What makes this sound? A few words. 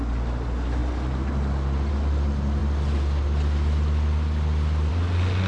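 boat motor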